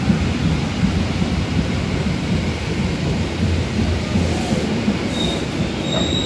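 Lokal Merak locomotive-hauled economy train running on the rails with a steady low rumble. A thin, high wheel squeal sets in about five seconds in, and a brief louder knock follows about a second later.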